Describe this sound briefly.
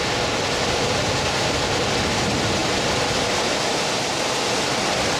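Goodman air handler's variable-speed blower running on a test run: a steady, loud rush of air through the squirrel-cage wheel. It grows slightly louder as the blower ramps up from fan-only speed toward its 1200 CFM high-stage cooling speed.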